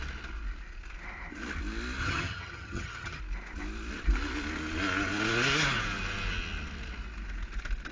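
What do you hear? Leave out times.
KTM 200 EXC two-stroke single-cylinder dirt bike engine revving up and dropping off again and again as the bike accelerates out of tight corners, with four big rises in pitch. Under it run a steady low rumble and frequent clicks and knocks from riding over rough ground.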